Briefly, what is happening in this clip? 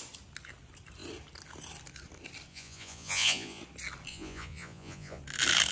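A baby monkey biting and chewing a crisp fried cracker up close: a string of sharp crunches, about five louder bites among smaller crackles of chewing.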